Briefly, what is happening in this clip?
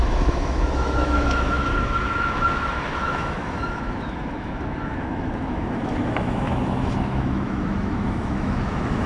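Wind rumbling on the microphone of a moving e-bike.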